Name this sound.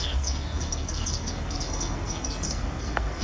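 birds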